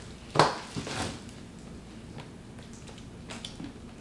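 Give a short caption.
Crinkly plastic food packaging and a cardboard shipping box being handled, in short rustling bursts.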